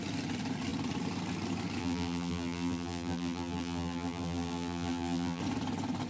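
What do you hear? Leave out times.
Gasoline dragster's engine idling steadily, a loud, even exhaust drone through the open headers.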